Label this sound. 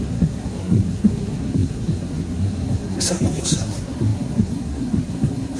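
ambient rumble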